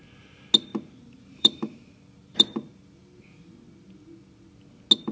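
Membrane keypad buttons on a Kolver EDU 2AE/TOP/TA screwdriver controller pressed five times while scrolling its menu, four presses about a second apart and one more near the end. Each press gives a sharp click with a short high beep, then a softer click a moment later.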